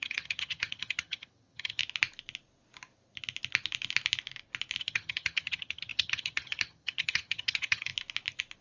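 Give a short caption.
Typing on a custom 60% mechanical keyboard, a roywerkz Integral with lubed Gateron Ink Black linear switches on a top-mounted polypropylene plate and GMK doubleshot ABS keycaps.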